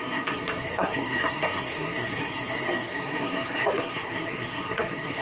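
A few short metal clicks and knocks, the loudest about a second in, as a camshaft with its gear is slid into its bore in the timing-gear case of a 16 hp power tiller engine and the gear is pushed into mesh by hand.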